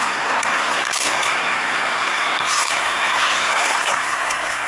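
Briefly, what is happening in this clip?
A landing net dipped and moved through the water at the bank, with light sloshing and dripping splashes scattered over a steady background hiss.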